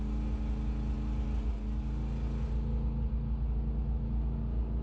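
1968 Dodge D100 pickup's engine running at a steady speed while driving, heard from inside the cab, with a deep rumble. A high hiss over it drops away about three seconds in.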